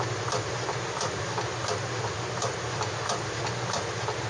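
Rotary microtome being cranked steadily through paraffin sections, giving a sharp click about every 0.7 seconds with fainter clicks between. Only the paraffin ahead of the specimen is being cut at this stage.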